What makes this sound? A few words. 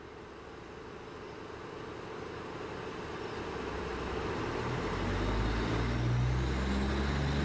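diesel railcar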